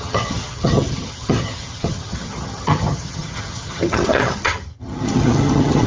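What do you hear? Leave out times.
Wooden spoon stirring olives in a frying pan, scraping and knocking against the pan in short irregular strokes over a light sizzle of frying.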